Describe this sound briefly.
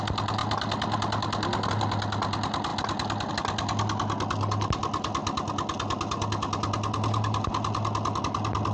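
JD 25 HP single-cylinder diesel engine (1115 type) running steadily under load, a fast even knocking beat from its exhaust as it belt-drives a water pump.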